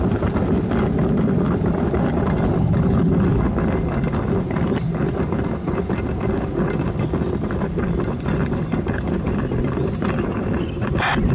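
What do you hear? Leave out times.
Aluminium camping coffee percolator on an electric hot plate, perking.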